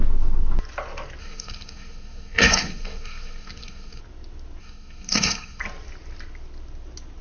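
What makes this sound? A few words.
ladle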